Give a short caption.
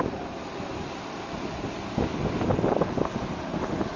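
Steady high whine and rumble of jet aircraft on an airport apron.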